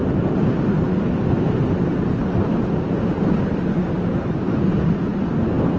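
A 35-year-old Japanese motorcycle riding along at a steady speed: its engine runs under a steady rush of wind on the microphone.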